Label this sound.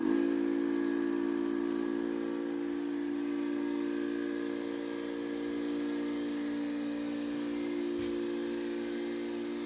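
air compressor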